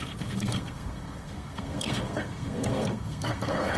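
Model train moving on the track: small clicks and rattles from wagon wheels and couplers, with a small electric motor whirring louder in the last second or so as the wagons draw apart.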